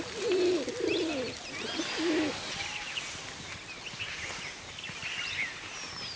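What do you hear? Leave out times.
Rock doves cooing.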